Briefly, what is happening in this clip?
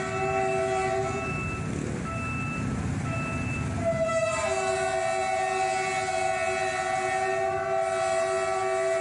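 Train horn sounding a chord of several notes in a long blast, a short break.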